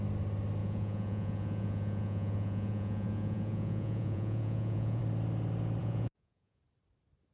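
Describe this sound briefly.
Steady low drone of a vehicle's engine and road noise heard from inside the cab while driving, with a few faint clicks and rattles.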